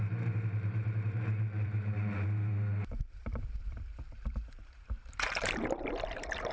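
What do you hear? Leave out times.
DJI Phantom quadcopter's motors giving a steady multi-toned hum.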